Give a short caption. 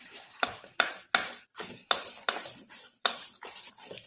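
Wire whisk beating a milky rice-flour batter in a stainless steel bowl.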